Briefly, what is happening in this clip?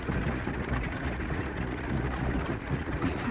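Horse-drawn wooden wagon rolling: a steady rumble and rattle of its wheels.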